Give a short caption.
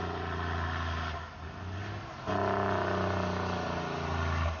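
Straight-piped 550 hp Volvo truck's inline-six diesel running loud as the truck accelerates toward and past, its note climbing in pitch, cutting off briefly and climbing again many times over.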